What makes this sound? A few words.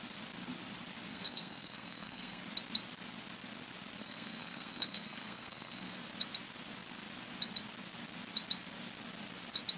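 computer mouse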